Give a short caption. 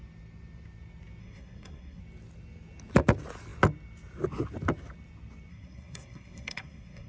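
Hand tools clinking and knocking on the alternator's mounting bolts in an engine bay.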